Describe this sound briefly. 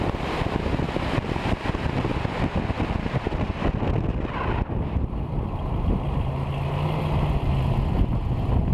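Buick Regal T-Type's turbocharged 3.8-litre V6 running as the car drives.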